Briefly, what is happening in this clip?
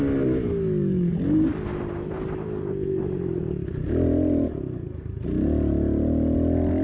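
Pit bike engine revving hard under load, its pitch climbing and dropping over and over as the rider rolls on and off the throttle and shifts while riding a dirt track.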